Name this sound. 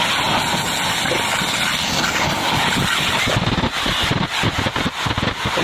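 hammering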